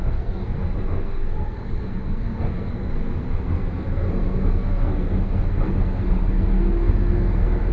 Da'an District, Taipei - Wenshan Line (Taipei Metro)
from Zhongxiao Fuxing Station to Liuzhangli Station, Sony PCM D50 + Soundman OKM II